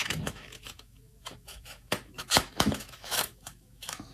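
Hands handling an open hardcover picture book: quiet, scattered paper rustles, taps and clicks of fingers against the pages and cover.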